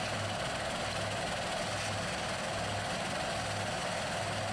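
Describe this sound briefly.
Engine-driven soil screening machine running steadily.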